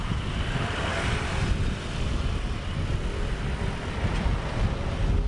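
Wind buffeting the microphone with a low rumble, over a steady wash of passing road traffic that swells briefly about half a second in.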